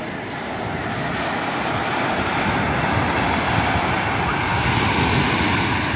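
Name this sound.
ocean waves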